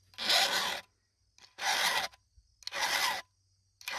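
Round chainsaw file rasping across a chainsaw chain's cutter in four even strokes, about one a second, as the chain is sharpened by hand on the bar.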